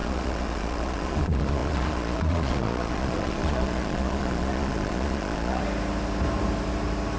C. Canalejas, Sevilla, Spain - Trash Pickup Lorry
Andalucía, España, 7 October 2021